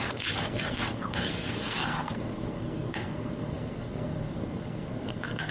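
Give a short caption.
Silicone spatula stirring and scraping a soft butter, powdered-sugar and coffee paste in a glass bowl, in two quick bouts of short strokes with a brief pause between.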